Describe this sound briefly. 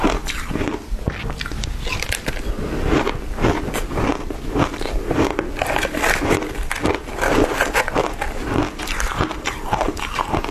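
Shaved ice dusted with matcha and milk powder being bitten and chewed, a dense, continuous crunching and crackling, picked up close by a clip-on microphone.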